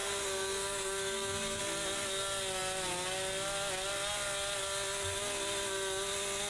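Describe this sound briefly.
Chainsaw running at full throttle while cutting into wood.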